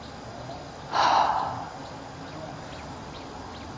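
A man's forceful audible breath about a second in, a short rush of air that fades over about half a second, one of three staged breaths in a yoga breathing exercise.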